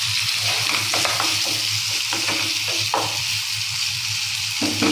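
Thick onion-tomato masala frying in oil in a non-stick kadai, with a steady sizzle. A wooden spatula stirs fried potato pieces through it, making scattered soft scrapes and knocks against the pan.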